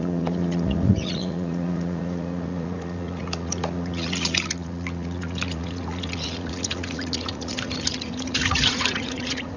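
Muddy water sloshing and pouring as a plastic gold pan is dipped, swirled and tipped in a tub of water, washing gravel out of the pan. Louder splashes come about four seconds in and again near the end, over a steady low hum.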